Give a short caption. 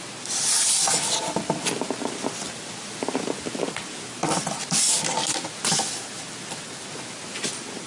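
Paper cut-out screens being lifted off and laid onto a paper phone template.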